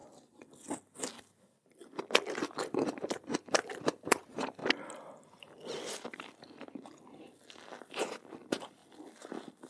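Close-miked crunching and chewing of Oreo cookies and a chocolate-coated Oreo treat: crisp bites and crunches, densest from about two to five seconds in, with softer chewing between.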